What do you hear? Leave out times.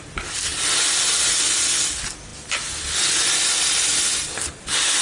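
Textured slime with a coarse, granular coating being pressed and squeezed between fingers, giving a crackling hiss.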